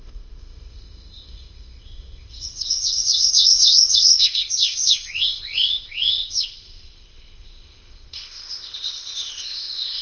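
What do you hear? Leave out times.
A songbird singing two long phrases.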